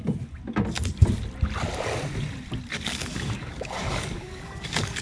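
Sea water washing and splashing against a small fishing boat in a few swells, with irregular knocks and bumps on the hull and low rumble.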